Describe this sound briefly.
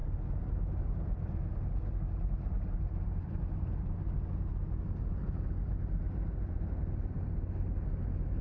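Steady in-cab drone of a 1977 Jeep Cherokee at highway speed: low engine rumble and road noise with no break.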